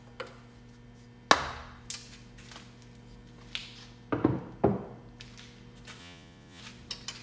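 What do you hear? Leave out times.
A power tool working on wood.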